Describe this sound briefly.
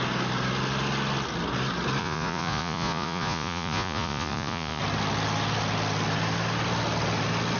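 BMP-1 infantry fighting vehicle running on its tracks, its UTD-20 V6 diesel engine droning steadily under the noise of the running gear.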